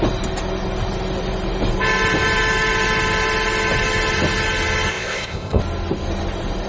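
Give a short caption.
Inside a dual-mode vehicle (a minibus running on railway track).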